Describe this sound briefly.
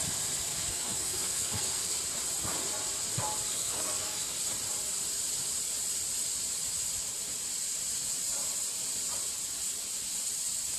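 A loose-coupled goods train of wagons rolling past over jointed track, rumbling and clicking.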